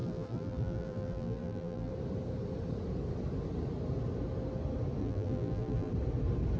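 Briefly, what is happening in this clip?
Automatic car wash running over a car, heard from inside the cabin.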